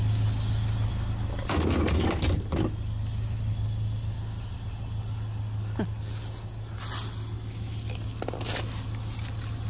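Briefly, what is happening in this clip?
Pickup truck engine idling with a steady low hum, under the rustle and knock of a bundle of wire and extension cords being handled.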